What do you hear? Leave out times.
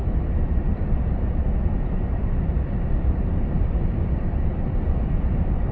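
Volvo FH 460 truck's 13-litre six-cylinder diesel running steadily at cruising speed, heard from inside the cab as a low drone mixed with tyre and road noise.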